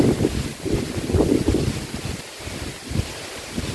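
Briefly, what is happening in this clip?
Wind buffeting the microphone in gusts, a low rumbling noise that swells and dies away again and again.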